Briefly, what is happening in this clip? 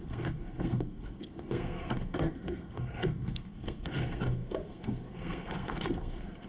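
Rethreader die of an all-in-one skate tool being turned by hand on a skateboard truck's threaded axle, chasing threads that had made the nut hard to fit.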